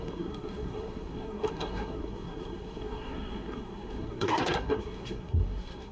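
Brass Trangia alcohol burner being set back down on a metal mess-tin lid: a short metallic clatter about four seconds in, then a dull thump, over a steady low background hum.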